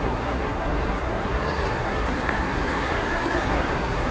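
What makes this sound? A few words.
traffic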